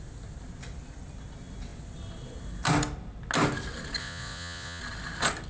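Yamaha K-850 cassette deck's transport keys clicking as they are pressed: two sharp clunks about three seconds in, less than a second apart, and a third near the end, with a faint steady mechanism noise between.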